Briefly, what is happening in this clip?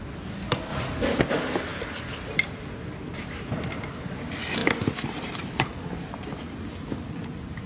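Handling noises as plastic tubing, a small water pump and its power cord are moved about: scattered clicks, knocks and scrapes over a steady background noise.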